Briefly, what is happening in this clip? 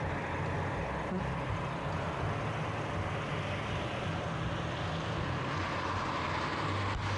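Road traffic noise: a steady engine and tyre hum.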